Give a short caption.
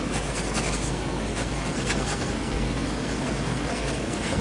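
Pen scratching on sketchbook paper in short, irregular strokes, faint.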